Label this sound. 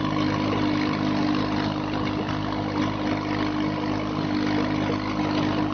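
tractor engine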